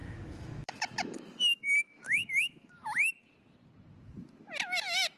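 Pet parrot whistling: a string of quick rising and falling whistles, a brief pause, then a fast warbling trill and one more whistle.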